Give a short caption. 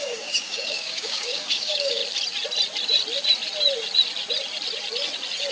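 Outdoor nature ambience.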